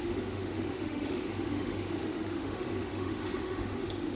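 Cooking oil poured in a thin stream from a plastic bottle into a kadhai already holding oil, a steady liquid pour heard over a steady low rumble.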